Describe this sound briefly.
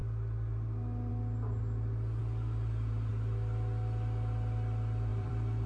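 Excavator's diesel engine running steadily under load.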